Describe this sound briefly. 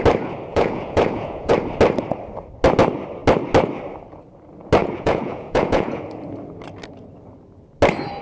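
Rapid semi-automatic pistol fire, the shots coming mostly in quick pairs.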